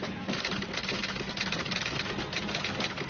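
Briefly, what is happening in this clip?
Marching band playing: fast, dense drum strokes over a held low brass note.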